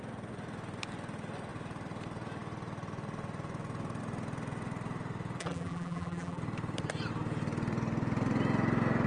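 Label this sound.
engine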